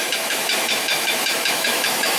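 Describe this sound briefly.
Handheld gas torch flame hissing steadily as it heats a cast-iron exhaust manifold, the preheat before welding a crack.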